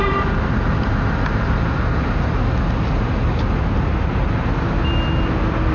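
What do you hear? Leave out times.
Road traffic noise.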